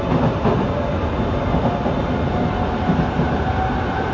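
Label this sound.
subway train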